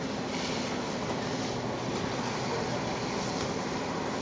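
Fire engine's motor running steadily, a constant low droning hum, with a few faint hissing swishes over it.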